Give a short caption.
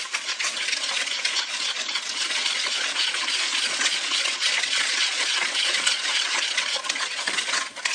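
Wire hand whisk beating eggs and sugar in a plastic bowl: a fast, continuous clatter of the wires against the bowl.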